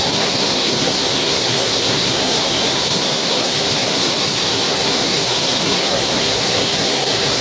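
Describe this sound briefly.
The Rhine Falls: a large waterfall's steady, unbroken rush of falling water, heard close to the falls.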